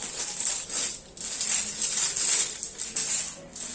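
Irregular rustling and a few soft knocks from a white metal mesh basket with a wooden handle being lifted and turned in the hands.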